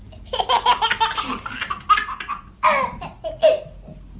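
A baby laughing: one long stretch of laughter starting about half a second in, then three short laughs.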